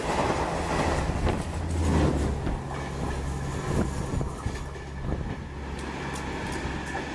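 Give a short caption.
An express train passes at speed behind a WAP-7 electric locomotive.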